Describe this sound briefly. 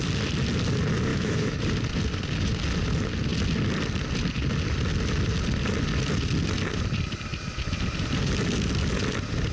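Steady rush of wind buffeting the microphone of a camera on a motorcycle riding at speed, with the bike's engine and road noise underneath.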